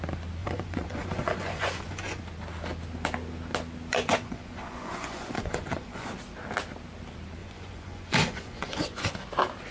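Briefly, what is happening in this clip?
Cardboard retail box being opened by hand: flaps and tabs rustling, scraping and tearing.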